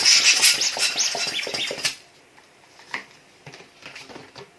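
Hand pump inflating a long green latex modeling balloon: quick hissing strokes of air for about two seconds, then faint squeaks and rubbing of the latex as the balloon is handled.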